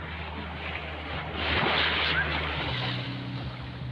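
Small sea waves washing onto a sandy, rocky shore, with wind on the microphone. The sound swells for about a second near the middle. A low steady hum runs underneath.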